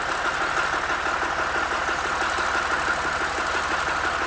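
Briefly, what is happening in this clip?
Narrow-gauge diesel locomotive running slowly, with a steady engine note.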